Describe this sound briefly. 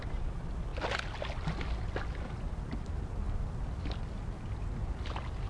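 Wind buffeting the microphone as a steady low rumble, with scattered small knocks and splashes around a kayak on the water.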